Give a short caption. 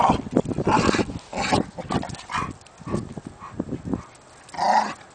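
A Chow Chow and a West Highland White Terrier growling in play as they wrestle: a long run of short growls with brief pauses between them.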